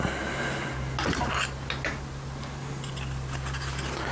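A few sharp metallic clicks and clinks in the first two seconds as the resistance spot welder's lever arm and copper electrodes are released from a cross-wire weld and the wire jig is taken out, over a low steady hum.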